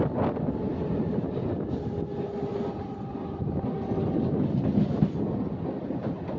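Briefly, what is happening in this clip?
Mumbai suburban local (EMU) train running at speed, heard from its open doorway: a steady rumble and rattle of wheels on rails.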